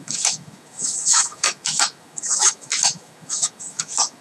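Tarot cards being laid one at a time from one stack onto another: irregular light snaps and slides of card stock, about two or three a second.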